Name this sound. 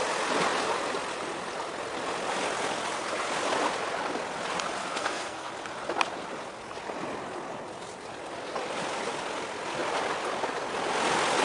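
waves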